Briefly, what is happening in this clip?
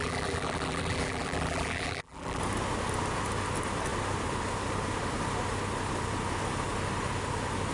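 A heavy vehicle's engine idling steadily under road traffic noise.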